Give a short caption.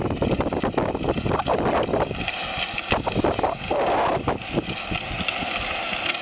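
Battery-powered ride-on toy Jeep driving, its electric motors and gearbox whining steadily and its plastic wheels rolling on concrete, over a constant rushing noise.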